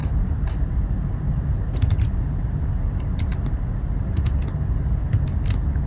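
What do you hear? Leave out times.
Typing on a computer keyboard: scattered, irregular key clicks over a low steady hum.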